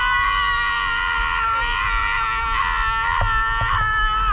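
Banana-boat riders screaming in one long, high-pitched held scream that rises at the start and breaks off a little before the end.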